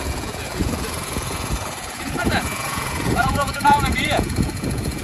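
Indistinct voices over a steady low rumble, with a short burst of talk near the end.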